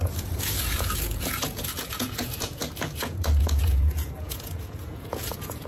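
A metal spoon tapping and scraping against a plastic funnel as powdered fertilizer is knocked through it into a plastic PET bottle, making an irregular run of quick light clicks and rattles.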